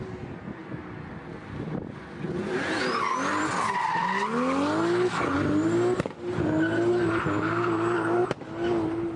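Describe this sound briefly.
Supercharged V8 cars revving and accelerating hard, the engine pitch climbing in repeated sweeps.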